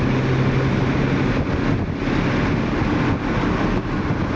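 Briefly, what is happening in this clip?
2012 Mini Cooper S's turbocharged four-cylinder engine heard from inside the cabin at track speed.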